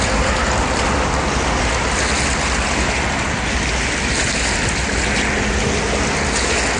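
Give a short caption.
Steady wind noise on the microphone over the wash of small waves against a rocky shore, with a faint steady low hum underneath.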